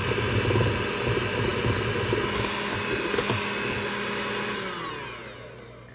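Electric hand mixer running steadily, its beaters whisking thick crepe batter in a stainless steel bowl. About four and a half seconds in it is switched off and winds down with falling pitch, followed by a short knock near the end.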